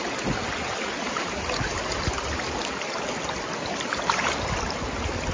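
Mountain river running fast over a shallow riffle: a steady hiss of flowing water, with low wind rumble on the microphone building near the end.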